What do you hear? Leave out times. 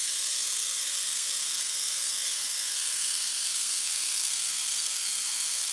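Belt grinder running with a mist-coolant spray hissing steadily over the belt, under a thin steady tone.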